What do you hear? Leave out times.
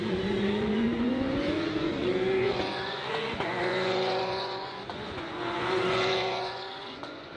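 Porsche 911 GT3 Cup (992) race cars, with naturally aspirated 4.0-litre flat-six engines, passing one after another at speed, each note falling in pitch as it goes by.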